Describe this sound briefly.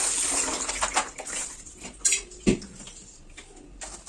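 Plastic bag rustling and pinhão seeds rattling as they are tipped into a plastic colander.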